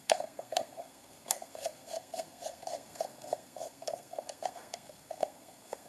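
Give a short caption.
A small screwdriver working the tiny screws on the knobs of a 1964 Beaver mechanical adding machine as the knobs are removed. Faint, irregular metallic clicks, ticks and scrapes.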